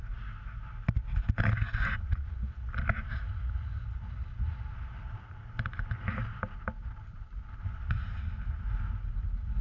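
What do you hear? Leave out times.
Wind buffeting the action camera's microphone as a heavy, steady rumble, with choppy water lapping and splashing in louder swells and a few sharp knocks.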